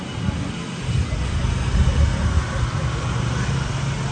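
A low, uneven rumble that grows louder about a second in.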